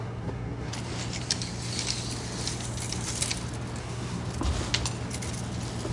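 Clicking and light rattling as a folding ruler is opened out segment by segment, mostly between about a half and three and a half seconds in, over a steady low hum.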